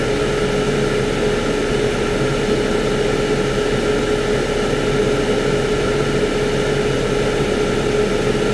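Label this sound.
machine hum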